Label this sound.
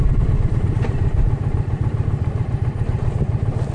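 motorcycle engine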